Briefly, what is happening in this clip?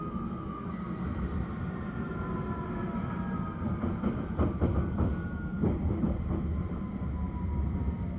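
London Underground S7-stock train running and slowing into a station, heard from inside the carriage. A steady rumble of wheels on rail runs under a motor whine that falls slowly in pitch as the train brakes.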